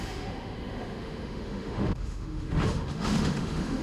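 Stockholm metro train at an underground station platform: a steady low rumble with a fading hiss at first. The sound changes about halfway through, and a loud sudden knock comes near the end.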